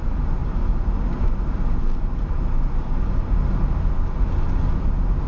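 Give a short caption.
Car driving at steady speed, heard from inside the cabin: a continuous low engine and road rumble from the tyres on the paved surface.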